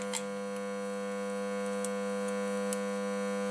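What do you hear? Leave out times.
A steady, even hum with several overtones, slowly growing louder, with a few light clicks as a compression tester's adapter is screwed into a spark-plug well.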